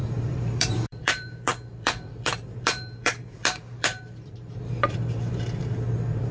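Hammer striking the steel axe head, cut from a circular saw blade, as it sits on its wooden handle: nine quick blows at about two and a half a second, each with a short metallic ring, then one lighter tap about a second later.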